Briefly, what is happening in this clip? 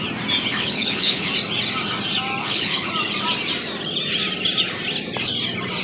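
Otters chirping with a dense, continuous run of high-pitched squeaks while they play and eat in a shallow tub of water.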